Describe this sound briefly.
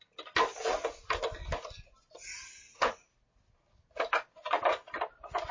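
Hard plastic toy vehicle being handled and moved about, clicking and rattling in short, irregular bursts with brief pauses.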